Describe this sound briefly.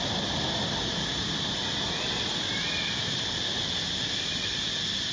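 Steady outdoor ambience of insects buzzing in one unbroken high tone, over a low, even rumble.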